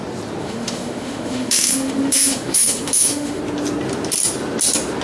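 A ratchet wrench with an extension works the oil pan bolts of a Mercedes 722.6 automatic transmission. Its pawl clicks in about six short bursts, one per back-swing, in the middle of the stretch.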